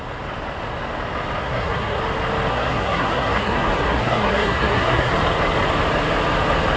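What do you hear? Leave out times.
Heavy truck tractor units driving past one after another. A diesel engine and tyre noise swell and fade as one truck passes.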